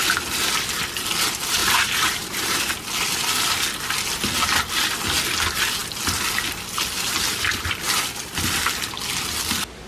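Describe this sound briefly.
Garlic being grated by hand on a plastic grater: a fast, scratchy rasping in several bouts with short breaks.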